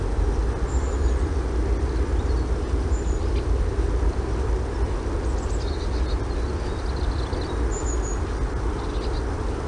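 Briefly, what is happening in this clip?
Steady rushing of flowing river water.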